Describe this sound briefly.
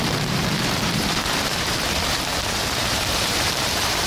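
Heavy rain falling steadily on pavement and grass.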